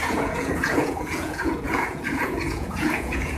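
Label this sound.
hand milking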